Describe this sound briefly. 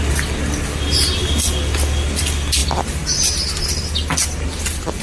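Small birds chirping in quick clusters of short high notes.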